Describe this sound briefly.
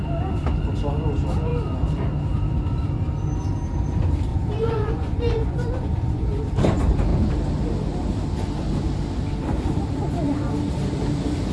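Metro train car coming to a stop.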